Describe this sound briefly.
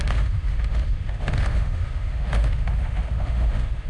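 Wind buffeting the microphone and mountain-bike tyres rolling fast over a dirt forest trail: a steady deep rumble, with scattered clicks and rattles from the bike over bumps.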